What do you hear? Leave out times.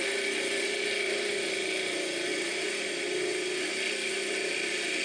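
Washing machine motor spinning its pulley while a hand file is pressed against the turning metal, filing it down as on a makeshift lathe: a steady whirring hum mixed with the hiss of the file cutting.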